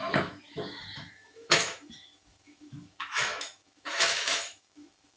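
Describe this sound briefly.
Plastic K'nex pieces clattering and clicking as they are handled, with the assembled frame set down on a wooden table.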